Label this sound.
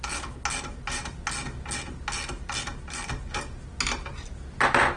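hand tool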